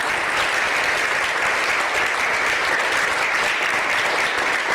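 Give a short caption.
Audience applauding: loud, steady clapping from a full hall that keeps up without a break.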